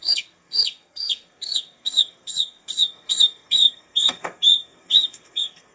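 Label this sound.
chick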